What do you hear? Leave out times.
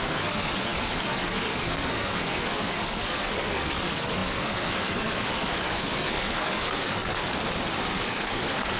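Steady rain falling, an even, unbroken hiss with no changes.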